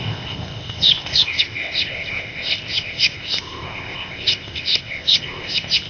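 Young chicks peeping: two loud, quickly falling chirps a little over half a second in, then a run of softer peeps, several a second.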